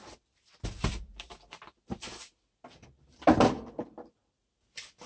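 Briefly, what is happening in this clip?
A cardboard box and the plastic-bagged air mattress inside it being handled and unpacked: irregular rustling and crinkling.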